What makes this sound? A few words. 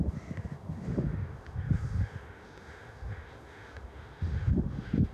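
bird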